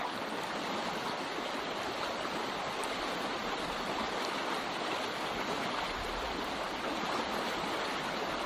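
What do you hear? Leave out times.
Small creek rushing and splashing steadily.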